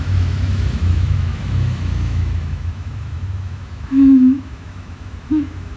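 A short, low hummed "mm" from a voice about three and a half seconds in, and a briefer one near the end, over a faint low rumble.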